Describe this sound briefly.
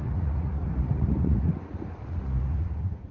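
Wind buffeting the microphone.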